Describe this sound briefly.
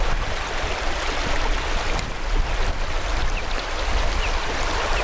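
Shallow stream running over stones, a steady rushing noise with an uneven low rumble underneath.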